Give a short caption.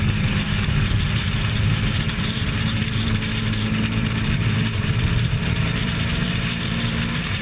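Onboard sound of a historic saloon race car at racing speed: its engine running hard under load, with wind noise over the microphone.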